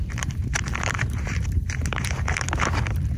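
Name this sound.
plastic bag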